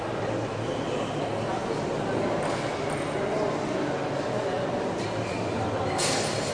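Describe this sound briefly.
Celluloid table tennis ball bouncing in short runs of sharp pinging clicks.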